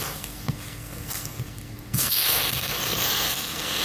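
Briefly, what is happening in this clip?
Hot steel knife blade sizzling and hissing as it cuts into pomegranate flesh, the juice boiling off the blade as steam.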